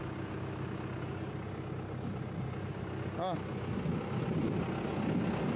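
Farm tractor's diesel engine running steadily, getting a little louder after about four seconds.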